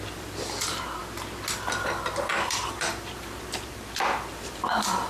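Chopsticks and a metal spoon clicking against bowls and dishes during a meal: a handful of separate clinks, the sharpest about four seconds in.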